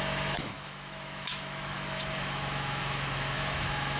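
Hammer striking a wooden wall stud at the bottom plate: a sharp blow about half a second in, a second about a second later, and a faint third. Another knock comes near the end.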